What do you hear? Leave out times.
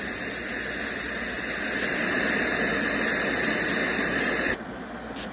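Letsfit sleep sound machine playing a steady white-noise hiss through its speaker.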